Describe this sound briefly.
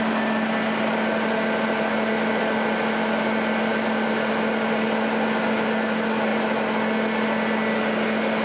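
Propane-fired Onan 30 kW generator running steadily while powering a house, a constant engine hum with one strong unchanging tone. It is running normally.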